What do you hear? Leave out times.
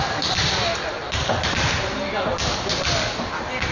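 A volleyball bounced repeatedly on a hardwood gym floor by a server getting ready to serve, the bounces coming irregularly and ringing slightly in the hall.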